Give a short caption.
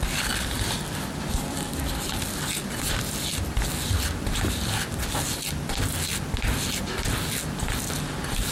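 Silicone spatula scraping and tapping against a glass bowl as it mashes softened butter and peanut butter into sugar. Faint gritty scrapes with scattered light clicks.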